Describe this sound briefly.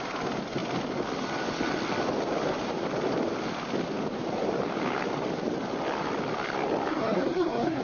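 Aérospatiale AS355F2 twin-turbine helicopter hovering low as it comes in to land: a steady rotor roar, with a thin high turbine whine that is clearest in the first part.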